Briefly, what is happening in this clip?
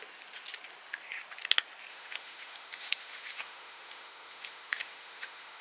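Tabby cat crunching small dry snack treats from a hand.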